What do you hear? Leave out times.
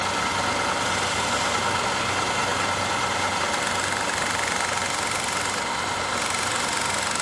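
Wood lathe running with a steady hum while a chisel cuts the spinning wooden piece.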